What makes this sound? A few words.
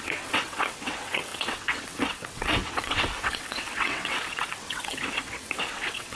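chewing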